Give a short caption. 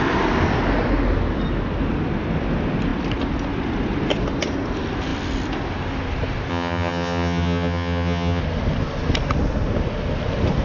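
Steady wind rumble on a bike-mounted action camera's microphone while cycling along a busy road, with motor traffic running alongside.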